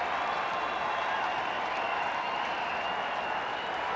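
Ballpark crowd applauding a home run: a steady wash of clapping and crowd voices.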